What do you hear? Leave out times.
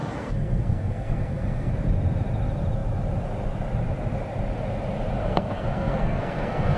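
Volvo FH16 road train driving on the highway, its diesel engine and many tyres running.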